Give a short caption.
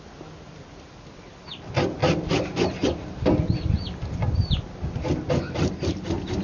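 Small birds chirping.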